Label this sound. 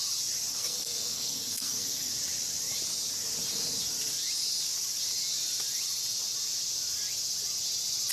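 orchard ambience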